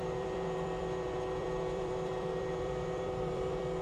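Brush mower running steadily, a constant drone that holds one pitch throughout.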